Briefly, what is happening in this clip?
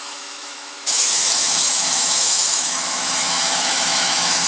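Sandpaper rubbing against a rock maple baseball bat spinning on a hydraulic copy lathe, a loud hiss over the steady hum of the machinery.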